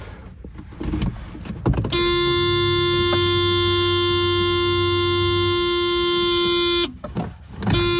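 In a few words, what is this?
electric motor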